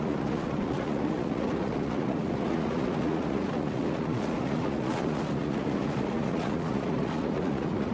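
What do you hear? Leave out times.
Passenger train running along the track.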